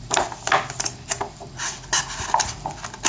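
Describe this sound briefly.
Paper book being handled: pages turning and flipping, with paper rustles and many small taps and clicks.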